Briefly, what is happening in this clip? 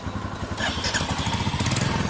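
Motorcycle engine running with a fast, even low pulse as the bike rolls off at low speed.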